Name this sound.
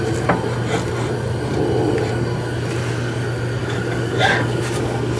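tie rod end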